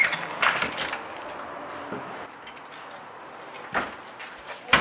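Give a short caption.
A ring of keys jangling as a key is worked into a door's deadbolt lock, giving a run of metallic clicks.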